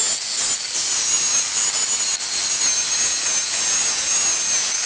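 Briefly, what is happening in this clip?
Angle grinder with a sanding disc running against carved wood, a steady high whine over harsh rasping as the surface is smoothed.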